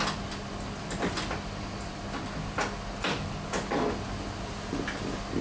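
Several irregular light clicks and knocks as gloved hands handle wiring, connectors and the sheet-metal chassis inside a Kyocera KM-2550 photocopier.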